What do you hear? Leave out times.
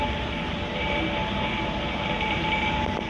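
Steady hum and rumble of aquarium filters and air pumps.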